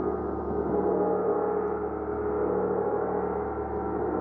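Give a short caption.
Large hammered gong played continuously with a mallet.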